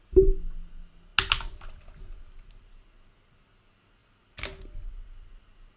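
Computer keyboard keystrokes: three separate key presses, typing a two-digit number and then pressing Enter.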